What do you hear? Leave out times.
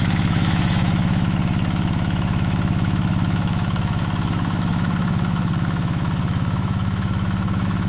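Yanmar two-wheel hand tractor's single-cylinder diesel engine running steadily under load while plowing a flooded rice paddy.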